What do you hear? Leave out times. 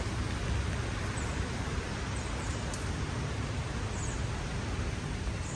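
Outdoor ambience in a garden.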